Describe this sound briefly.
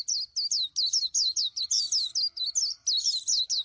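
A white-eye singing: three long bouts of rapid, high warbling.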